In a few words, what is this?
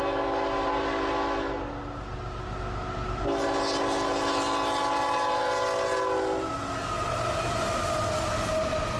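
freight train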